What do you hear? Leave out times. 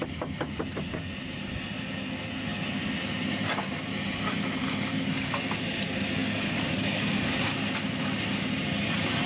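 Claw hammer driving nails into wooden formwork boards.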